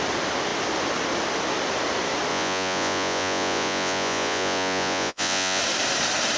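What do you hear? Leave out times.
Waterfall's steady rush of falling water.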